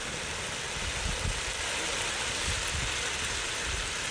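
Soft, steady sizzling hiss of an onion-tomato masala cooking in a large aluminium pot, with a few faint knocks.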